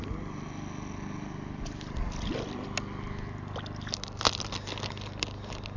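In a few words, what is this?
plastic bag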